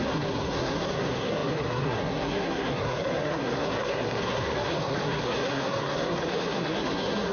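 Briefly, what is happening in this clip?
CSX freight train's tank cars and boxcars rolling past: a steady, loud rumble of steel wheels on rail that holds unchanged as car after car goes by.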